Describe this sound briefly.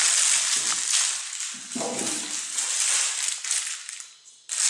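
Clear plastic packaging bag crinkling and rustling continuously as it is opened and a bendy tripod is pulled out of it.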